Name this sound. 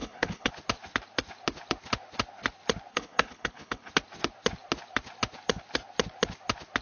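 clicking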